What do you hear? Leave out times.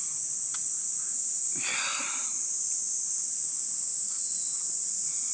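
A steady, high-pitched insect chorus.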